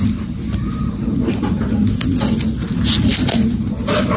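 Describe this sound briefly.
Small knife paring the dry, papery skin off garlic cloves.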